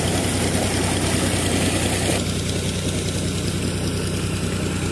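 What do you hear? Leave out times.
Water rushing out of the large outlet pipe of a tractor-driven propeller (fan) pump into a sandy channel, over the steady running of the Fiat 480 tractor's three-cylinder diesel engine that drives the pump.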